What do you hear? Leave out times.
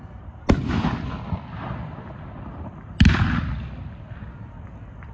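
Neon Rings consumer multi-shot aerial fireworks cake firing.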